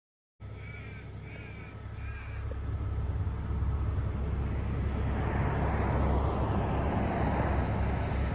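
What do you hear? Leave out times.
Kenworth tanker truck's diesel engine idling with a steady low hum.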